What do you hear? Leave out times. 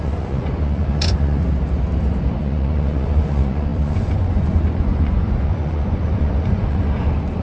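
Steady low rumble of a road vehicle's engine and tyre noise while driving.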